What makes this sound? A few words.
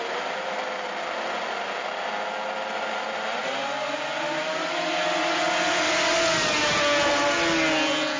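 snowmobile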